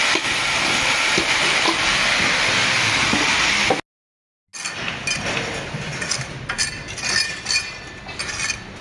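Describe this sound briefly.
Sharp metallic clinks and knocks of work on a construction site.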